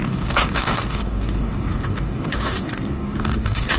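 Plastic wrapper crinkling and rustling in the hands as trading cards are handled, in a few short bursts: about half a second in, about a second in, and twice more near the end.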